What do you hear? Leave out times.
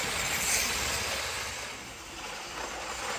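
Hornby APT model train, newly fitted with a ringfield replacement motor, running around the track.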